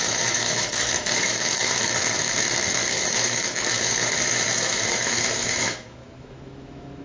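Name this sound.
welder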